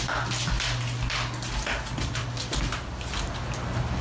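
Footsteps on a wood floor and the handling of a blind-covered door being opened: about a dozen irregular light knocks and clicks over a steady low hum.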